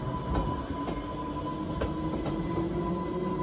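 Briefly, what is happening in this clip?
Island Line Class 484 electric multiple unit running past close by, growing louder.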